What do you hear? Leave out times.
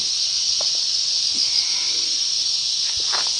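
A steady, high-pitched chorus of insects in summer-to-autumn vegetation.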